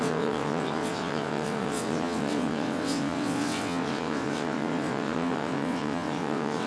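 Steady outdoor ambience: an even trickling, water-like hiss with a constant low hum and scattered faint ticks.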